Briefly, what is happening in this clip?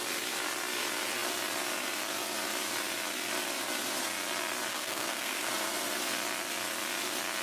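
BTC50 table-top Tesla coil firing, its sparks streaming from the top load into open air: a loud, steady, harsh spark buzz with a hum of evenly spaced low tones under it.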